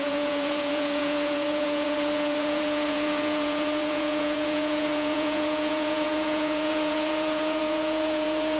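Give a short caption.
Bedini-Cole linear counter-rotating ironless magnetic motor running.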